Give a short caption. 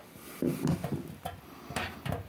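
Scattered clicks, knocks and scrapes of hands working loose the lower front access panel of a front-loading washer, as it is pried and pulled at its bottom edge.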